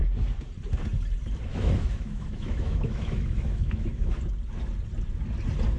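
Steady low rumble and wash of seawater inside a sailboat's bow compartment as the sea works against the hull and leaks in through a crack, with scattered light knocks.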